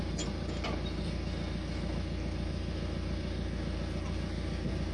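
Ice cream van's engine idling nearby: a steady low rumble with an even pulse. Two clicks in the first second come from the brake caliper being worked by hand.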